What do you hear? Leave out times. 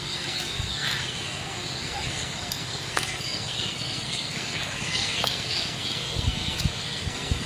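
Outdoor birds chirping and calling continually, many short quick notes that rise and fall, over a steady low rumble.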